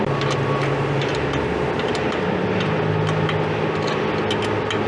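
Scattered sharp metal clicks and clinks of hand work on bolts on a band sawmill's steel rail track, over a steady workshop hum.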